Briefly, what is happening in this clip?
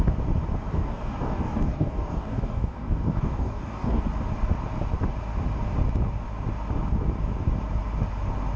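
2020 MINI JCW Countryman's turbocharged four-cylinder exhaust while driving, a low rumble over road noise.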